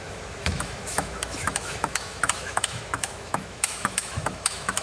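Table tennis rally: the plastic ball cracks off the rubber-faced bats and bounces on the table in quick alternating sharp clicks, several a second.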